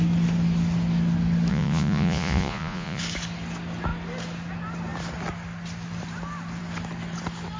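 Children's voices and calls from a game in an open field, faint and at a distance, over a steady low hum that drops in level about two and a half seconds in.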